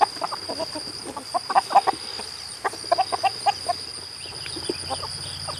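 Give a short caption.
A flock of chickens, American Bresse hens and roosters with a few Marans, clucking busily in short bursts.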